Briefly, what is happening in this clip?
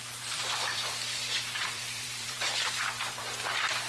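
A pause in a meeting room: a steady low electrical hum with scattered soft clicks and rustles.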